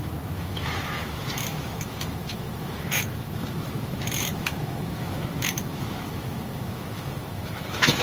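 Spinning reel being cranked on a fish, with faint mechanical clicks and short scratchy rasps every second or so over a low steady hum. Louder scuffling starts near the end.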